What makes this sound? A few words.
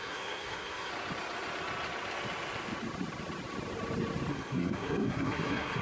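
wind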